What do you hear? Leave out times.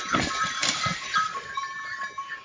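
Livestock bells ringing and clinking as cattle and a goat walk through dry undergrowth, with rustling and hoof knocks.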